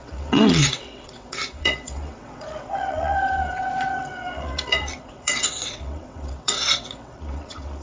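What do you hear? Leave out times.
Spoons and forks clicking and scraping against glass and plastic plates as two people eat.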